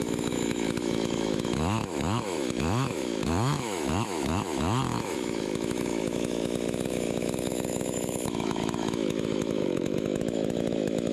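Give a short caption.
Two-stroke chainsaw running at high revs, cutting into a tree.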